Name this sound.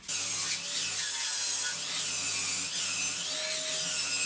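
table saw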